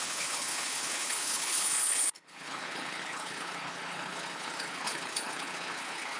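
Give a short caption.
Small engine of a portable hydraulic rescue-tool power unit running steadily.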